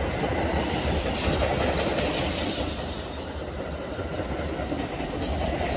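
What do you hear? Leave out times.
Metra bi-level commuter train passing close by.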